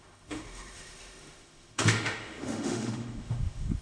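Elevator door being worked: a sudden clatter about halfway through runs for a second or so over a low hum and ends in a knock just before the end.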